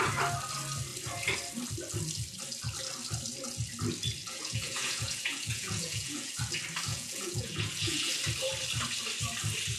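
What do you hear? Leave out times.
Kitchen tap running steadily into a sink while something is washed up with a sponge.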